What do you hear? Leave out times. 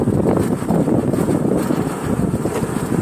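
Motorcycle engine running while riding along at speed, mixed with wind rushing and buffeting over the microphone, the level rising and falling throughout.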